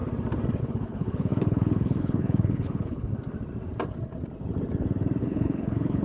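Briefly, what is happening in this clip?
Small motorcycle engine running along a rough dirt track.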